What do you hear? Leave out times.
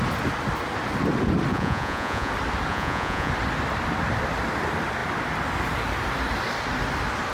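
Steady city road traffic from a busy multi-lane road: cars and buses passing continuously, with no single event standing out.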